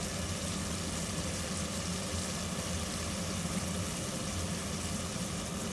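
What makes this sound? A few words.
frying food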